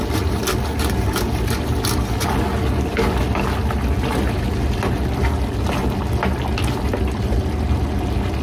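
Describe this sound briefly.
Wooden spatula stirring diced pork simmering in its liquid in a nonstick wok, with sharp irregular taps and scrapes of the spatula against the pan over a steady sizzle.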